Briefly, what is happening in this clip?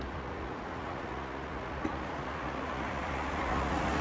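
Road traffic on a busy street.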